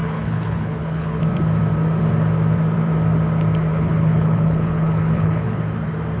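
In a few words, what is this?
hum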